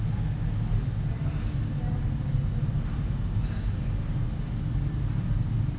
cologne, bruesselerstrasse, einfahrt, lüftung
soundmap: köln/ nrw
toreinfahrt, grosses rohr zu einer lüftungsanlage dazu im hintergrund staubsaugergeräusche, nachmittags
project: social ambiences/ listen to the people - in & outdoor nearfield recordings